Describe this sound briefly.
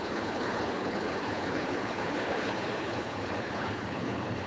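Ocean surf washing steadily onto a sandy beach, an even rushing noise, with a few brief faint high chirps here and there.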